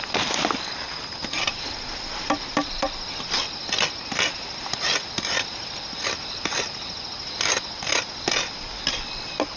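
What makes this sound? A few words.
chopping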